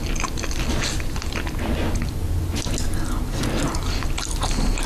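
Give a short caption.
Close-miked chewing and biting as a person eats pernil with rice and beans.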